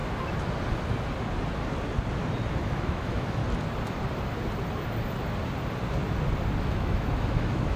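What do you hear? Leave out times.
Steady outdoor noise: wind rumbling on the microphone over a distant hum of traffic.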